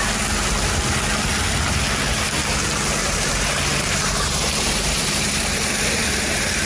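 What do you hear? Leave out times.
Water jets of a ground-level plaza fountain splashing onto the paving, a steady hiss, over a low rumble.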